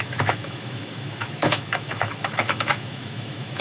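Typing on a computer keyboard: irregular runs of keystrokes with short pauses between them, the sharpest stroke about one and a half seconds in.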